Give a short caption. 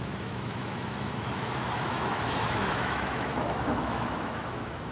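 Outdoor night ambience: a steady low hum of distant traffic under a thin, steady high insect trill.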